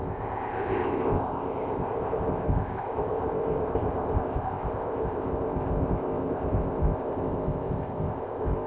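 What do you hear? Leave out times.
Rad Power Bikes e-bike at about 20 mph: steady whine of its hub motor over wind buffeting the handlebar camera and the rush of the tyres.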